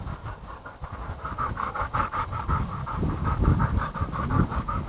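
A dog panting quickly and rhythmically, over a low rumble.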